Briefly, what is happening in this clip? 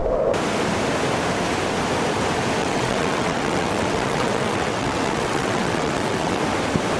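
Hurricane storm surf and wind: a steady, even rush of breaking waves.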